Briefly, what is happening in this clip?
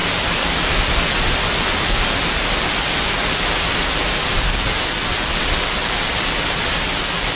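Steady hiss of recording noise, a constant static with no tone in it. A few faint, brief low bumps rise above it.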